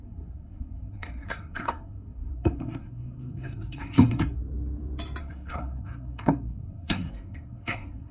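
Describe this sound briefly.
Metal canning lids and screw bands clinking and tapping against the rims of glass quart jars of broth as they are set on and screwed down.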